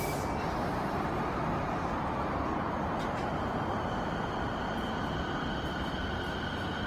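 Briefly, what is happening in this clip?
Rinkai Line 70-000 series electric train at the platform.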